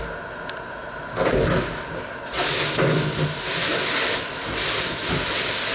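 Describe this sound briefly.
Kitchen handling noises: three knocks, like cupboard doors or utensils being set down.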